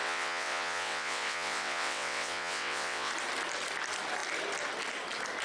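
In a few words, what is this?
audience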